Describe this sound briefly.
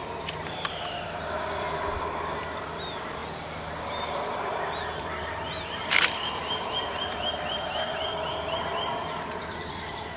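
A chorus of howler monkeys howling with long, wavering, rising-and-falling calls, over a constant high-pitched insect buzz from the rainforest. A few sharp knocks stand out at intervals.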